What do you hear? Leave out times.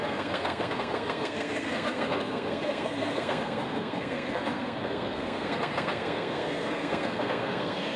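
A Union Pacific intermodal freight train's double-stack container well cars passing close by at speed: a steady, unbroken rolling noise of wheels on rail.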